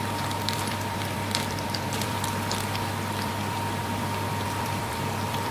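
Potato and red lentil pakoras deep-frying in hot oil: a steady sizzling hiss with many small scattered crackles and pops. A steady low hum and a thin steady tone run underneath.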